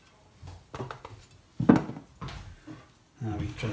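Kitchen utensils knocking on a stone worktop: a few sharp knocks, the loudest about two seconds in.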